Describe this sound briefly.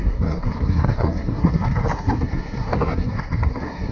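Mountain bike descending a dirt and leaf-covered trail at speed: a constant rumble of tyres and wind buffeting the microphone, with scattered sharp clicks and rattles from the bike over bumps.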